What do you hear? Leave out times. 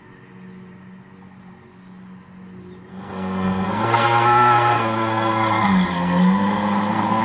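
Novitec-tuned Ferrari 812 Superfast's V12 running.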